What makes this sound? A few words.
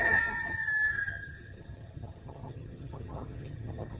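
rooster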